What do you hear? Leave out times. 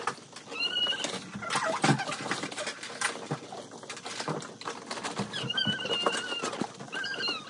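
Rustling and clicking of plastic bags, clothes and small items being handled and packed into an open hard-shell suitcase.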